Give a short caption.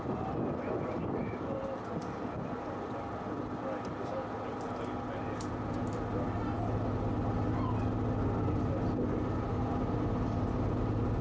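Passengers chattering aboard a river cruise boat, many voices at once with no single clear speaker, over the boat's engine running.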